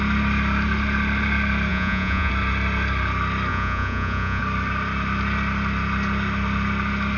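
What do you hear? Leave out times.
ATV engine running steadily as the quad rides along a rough trail, its note holding at a fairly even pitch and level.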